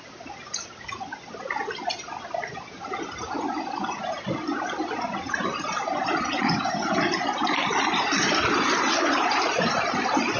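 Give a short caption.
Stream water running and splashing over rocks.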